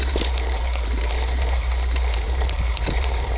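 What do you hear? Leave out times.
Steady low wind rumble on the microphone of a camera mounted under the saddle of a cyclocross bicycle riding over grass, with many light ticks and rattles from the bike.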